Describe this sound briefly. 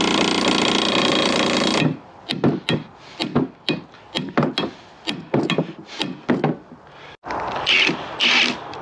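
Pneumatic air hammer on a rusted, seized steering ball joint to break up the rust. It first runs in short bursts.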